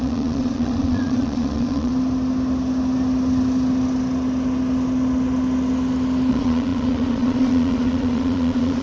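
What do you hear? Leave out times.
Heavy-haul truck and its tilting blade-lifter trailer carrying a wind-turbine blade, their machinery running with a steady droning hum.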